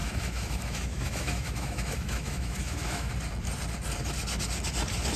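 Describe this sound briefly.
A cloth shop rag wiping and rubbing over the engine's metal vacuum-pump mounting surface, cleaning off old oil with brake cleaner.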